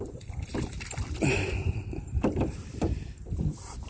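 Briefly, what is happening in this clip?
Knocks and clunks on the hull of an aluminum rowboat as the angler leans over the side handling the fishing line, about five in all.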